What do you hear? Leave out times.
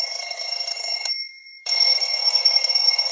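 Alarm clock bell ringing continuously.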